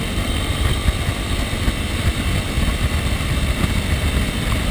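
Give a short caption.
Dirt bike engine running at a steady cruise while riding, heard close up from the rider's chest-mounted camera.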